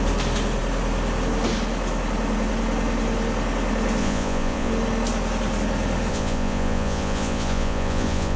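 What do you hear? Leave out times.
Bobcat skid steer's engine running steadily and loud, heard close up from the operator's cab, as the machine lifts a load on its forks. A few light knocks sound over the engine.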